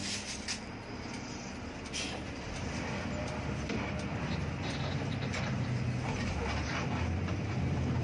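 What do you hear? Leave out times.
Intercity coach's diesel engine heard from the driver's cabin as the coach pulls away and gathers speed.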